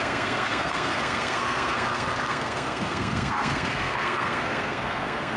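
Heavy trucks' diesel engines running as a parade of trucks drives by, a steady rumble of engine and road noise, with a couple of short knocks about three and a half seconds in.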